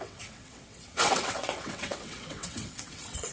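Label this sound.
candy wrappers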